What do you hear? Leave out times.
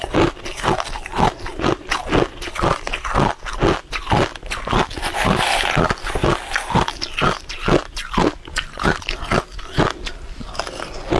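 Crushed ice being bitten and chewed close to the microphone.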